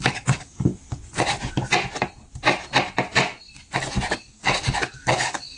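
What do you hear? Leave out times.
Kitchen knife chopping a tomato on a wooden cutting board.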